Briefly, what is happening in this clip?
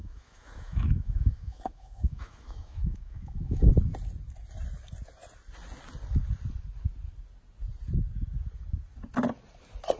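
Hand-work noises from baiting a coyote dirt-hole trap set: small clicks, scrapes and knocks as a bait jar and a stick are handled over a low rumble.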